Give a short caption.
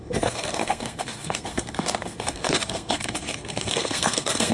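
Packaging of an instant cup ramyeon being handled: plastic and paper crinkling and seasoning sachets being torn open and shaken out over the dry noodles.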